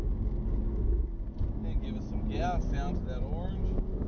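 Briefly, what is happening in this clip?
Ferrari 488's twin-turbo V8 heard from inside the cabin over heavy low road and wind rumble.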